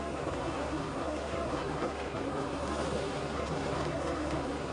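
John Deere sub-compact tractor's diesel engine running steadily as the tractor drives forward, with the teeth of a front-mounted land leveler scraping through driveway gravel.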